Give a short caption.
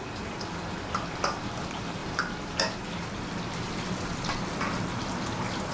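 Food sizzling in a hot pan, a steady hiss, with a few sharp clicks and knocks of utensils and a steady low hum underneath.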